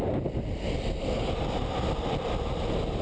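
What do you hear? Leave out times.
Longboard's urethane wheels rolling fast on asphalt, a steady loud roar, with wind rushing over the microphone.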